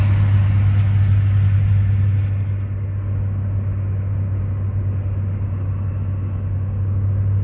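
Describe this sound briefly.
A car's engine and road noise heard from inside the cabin while cruising, a steady low drone.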